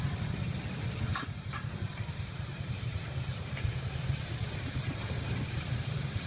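Steady low background rumble with a hiss over it, and a few light clicks and taps as spring onions are handled and cut with a knife on a wooden chopping board.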